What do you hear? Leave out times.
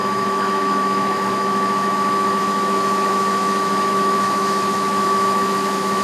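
Plastic film granulating machine running steadily, its large electric motor and drive giving an unbroken whirring whine with a few steady held tones over the machinery noise.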